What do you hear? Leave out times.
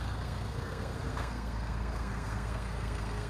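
Steady low drone of an engine running nearby.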